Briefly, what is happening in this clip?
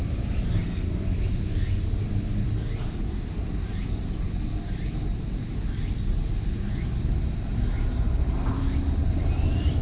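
Steady, high-pitched chorus of insects such as crickets, with a low rumble underneath.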